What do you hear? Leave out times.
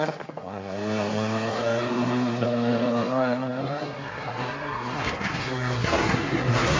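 Rally cars, among them a Peugeot 208, passing at full throttle one after another. Each engine revs up and falls sharply in pitch at gear changes and as the car goes by.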